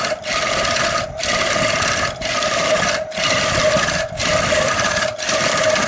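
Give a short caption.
Turning tool cutting into a large wood blank spinning on a lathe, in repeated scraping passes with brief breaks between them over a steady hum.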